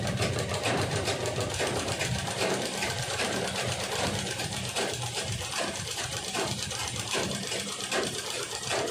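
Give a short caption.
Sandeep household sewing machine stitching a long seam.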